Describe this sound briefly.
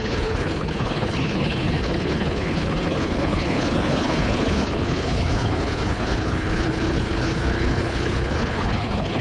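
Sodi SR5 rental kart's 390 cc four-stroke single-cylinder engine running hard.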